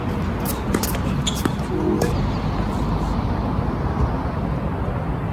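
A tennis ball being hit back and forth with rackets during a rally: a few separate sharp pops, the loudest about one and a half seconds in and one more near the end.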